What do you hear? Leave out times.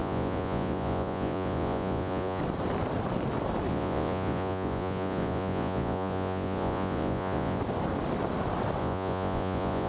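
Onboard sound of a Bixler 2 RC foam plane in flight.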